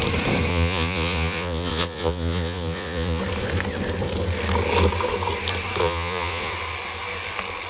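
Wind buffeting an action camera's microphone as a mountain bike rolls over a dirt trail, with scattered rattles and clicks from the bike jolting over bumps. The rumble eases toward the end as the bike slows.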